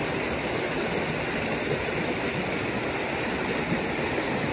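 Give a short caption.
A woodland stream rushing over rocks in small cascades.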